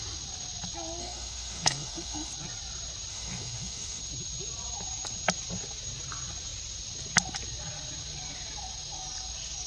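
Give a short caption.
A steady, high-pitched insect chorus.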